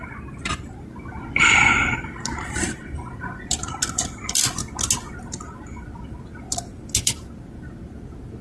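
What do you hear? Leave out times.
Irregular sharp clicks and snaps of hand work on the wiring and terminals in an air-conditioning unit's electrical control panel.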